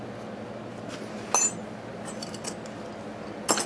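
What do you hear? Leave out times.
A small hammer tapping on a punch held against a heated cast-iron part of a 1930 Briggs & Stratton Model FH engine, shocking it to free a seized yoke pin.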